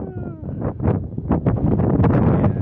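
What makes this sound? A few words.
wind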